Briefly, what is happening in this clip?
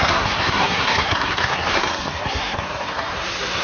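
A vehicle's engine running, with steady road and wind noise.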